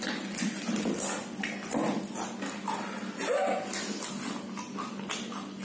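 Pringles potato crisps being bitten and chewed without hands, a run of irregular crisp crunches, with a short vocal sound about three seconds in.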